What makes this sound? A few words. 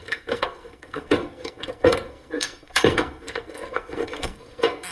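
nut splitter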